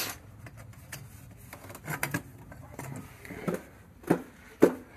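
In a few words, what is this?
tool handling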